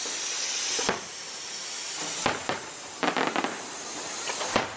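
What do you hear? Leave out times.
Aerial firework shells bursting overhead.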